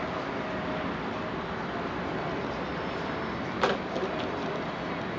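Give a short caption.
Steady street and traffic noise.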